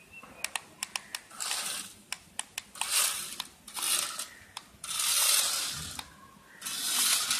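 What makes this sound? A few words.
toy car motor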